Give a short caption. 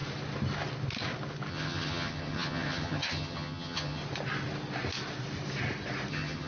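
Terry-cloth towels rubbed and patted over washed friggitelli peppers to dry them on a wooden counter: soft rustling with scattered light knocks, over a low steady hum.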